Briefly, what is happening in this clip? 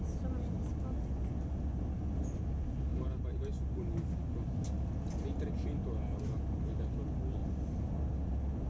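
Cabin noise of an ETR 460 Frecciabianca (ex-Pendolino) electric tilting train running at speed: a steady low rumble of wheels and track, with a few faint clicks.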